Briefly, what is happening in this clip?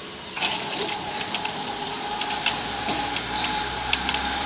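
A car approaching and pulling up.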